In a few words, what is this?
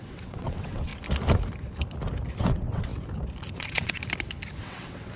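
rustling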